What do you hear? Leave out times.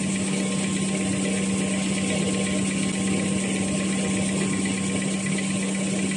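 Automatic facial tissue making machine running steadily.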